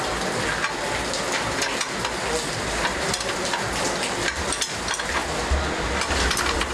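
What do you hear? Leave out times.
Steady crackling, sizzling noise with many small clicks scattered through it.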